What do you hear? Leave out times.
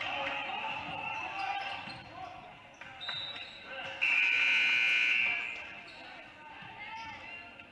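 Basketball dribbling on a hardwood gym floor, with voices echoing in the gym.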